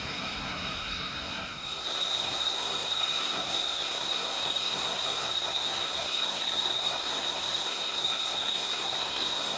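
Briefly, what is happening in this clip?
Steady, high-pitched aircraft turbine whine of jets running on the flight line, with a piercing whistle-like tone.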